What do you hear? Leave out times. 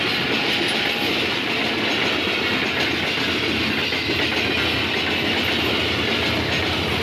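A long passenger train running past close by at speed: a steady rumble of coaches on the rails, with the rapid clickety-clack of wheels over the rail joints.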